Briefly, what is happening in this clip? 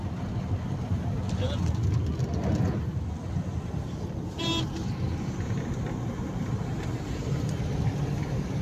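Steady low rumble of a Toyota car's engine and tyres heard from inside the cabin while driving, the tachometer at about 2,000 rpm.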